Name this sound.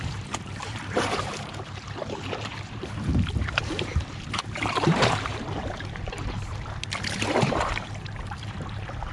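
kayak paddle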